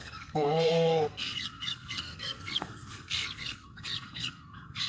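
A goat bleats once, a steady call of under a second near the start, followed by small birds chirping in quick, short, high falling chirps.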